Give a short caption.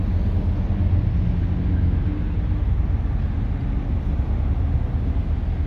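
A car engine idling with a steady low rumble.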